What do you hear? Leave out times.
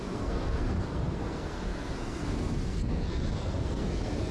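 Ocean surf breaking and washing up the beach, with wind buffeting the microphone; the rush rises and falls in loudness.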